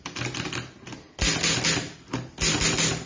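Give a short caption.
Wanderer Conti 200 manual portable typewriter being typed on: runs of quick key strikes, the typebars clacking against the platen, broken by a few short pauses.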